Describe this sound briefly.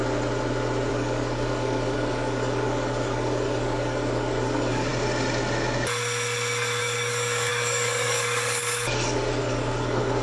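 Drill press running with its twist drill cutting a clearance hole through a metal bar held in a drill-press vise: a steady motor hum under the scraping noise of the cut.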